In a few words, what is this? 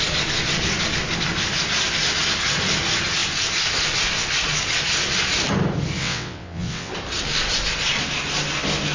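sandpaper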